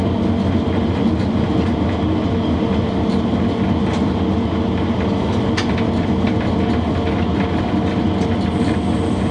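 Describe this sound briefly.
Cab sound of a 1958-built DB class E10 electric locomotive running along the line: a steady hum and rumble, with irregular clicks of the wheels over the track.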